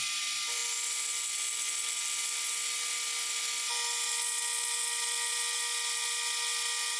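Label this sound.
milling machine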